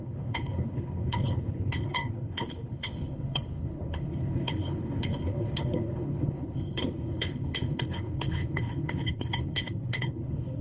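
Kitchenware clinking against a plastic blender jar as ground cashew powder is tipped and tapped in: a run of about twenty irregular, sharp clinks that stops near the end.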